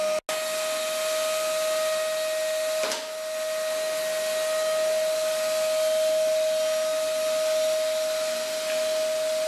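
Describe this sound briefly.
Canister vacuum cleaner running: a constant high motor whine over a steady rush of air.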